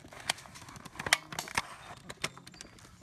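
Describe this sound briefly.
Handling clicks and rustling as an airsoft rifle with a mounted camera is carried through leafy brush.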